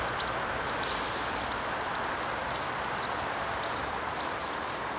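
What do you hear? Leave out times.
Outdoor garden ambience: a steady background hiss with faint, brief high bird chirps scattered through it.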